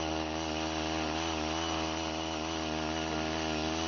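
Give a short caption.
CHING YEE CY80 mini tiller's small engine running steadily under load as its rotary tines churn through the soil, its note wavering slightly as it works.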